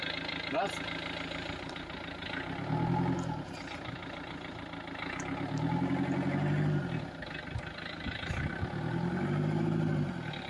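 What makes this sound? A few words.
engine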